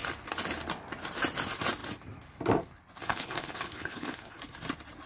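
Plastic parts bag crinkling and tearing as it is slit open with a utility knife, with small metal brake pad slider-spring clips clicking as they are taken out. Irregular rustles and light clicks.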